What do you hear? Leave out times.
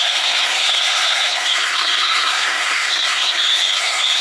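Car's engine and road sound played back sped up, so the engine drone becomes a high, wavering whine that rises and falls with engine speed.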